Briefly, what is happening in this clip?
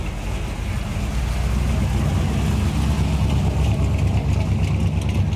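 The engine of a 1960s Chevrolet pickup truck rumbles low as the truck cruises slowly past at close range.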